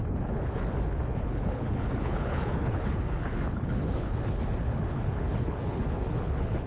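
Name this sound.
skis on snow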